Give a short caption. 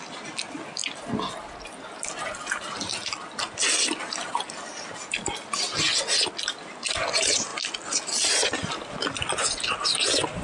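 Close-up chewing and lip-smacking of people eating smoked pork and rice by hand: irregular wet clicks, smacks and small crunches.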